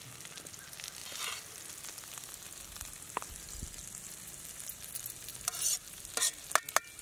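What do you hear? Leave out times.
Oil sizzling steadily in a kadai with spice-coated pomfret frying.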